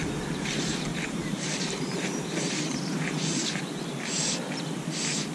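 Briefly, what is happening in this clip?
Fly line being stripped in by hand through the rod guides on a pike fly rod.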